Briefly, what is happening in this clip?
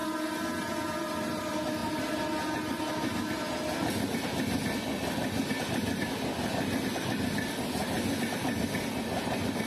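Indian Railways locomotive horn sounding a short blast.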